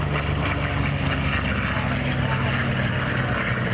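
Piston-engined propeller warbirds flying low overhead, a loud steady engine drone whose pitch drops a little partway through.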